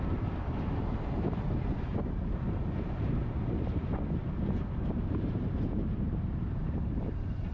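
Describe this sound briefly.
Wind buffeting the microphone on a moving bike, over steady road noise.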